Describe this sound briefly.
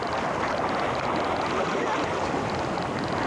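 Small waves washing onto a sandy beach.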